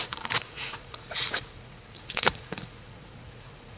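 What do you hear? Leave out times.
Plastic toy horses and a toy fence being handled on carpet: small clicks, taps and rustles.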